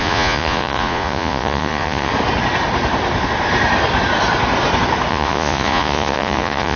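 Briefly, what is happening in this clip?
WAP-7 electric locomotive's air horn sounded in three long blasts of one steady pitch.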